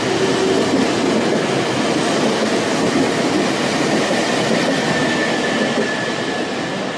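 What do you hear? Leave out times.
Nankai electric train running past on the rails.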